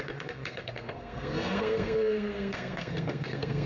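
Tuned small hatchback exhaust giving a rapid string of pops and crackles off the throttle. About halfway through the engine revs once, rising and falling, then crackles again.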